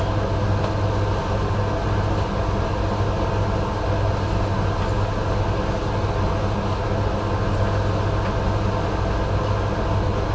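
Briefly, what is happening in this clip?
Steady low rumble of an ambulance, engine and running noise heard from inside the patient compartment.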